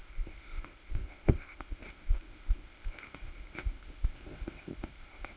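Irregular low thumps and short knocks, several a second, from a mountain bike jolting over a concrete road surface, carried into the rider's action camera as rumbling vibration.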